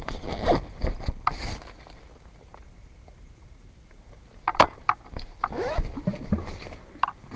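A single sharp, loud knock about five seconds in, followed by a few fainter clicks and low rustling.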